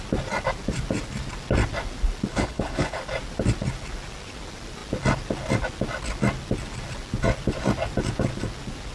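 Pencil writing capital letters on lined notebook paper: faint scratchy strokes and little taps in quick groups, with a short pause a little before halfway.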